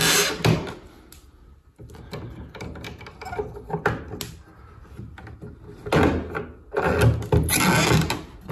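Cut-down plastic rods being pushed into the plastic frame of an in-wall toilet flush plate: plastic scraping and rubbing, with several sharp clicks, the loudest about six seconds in.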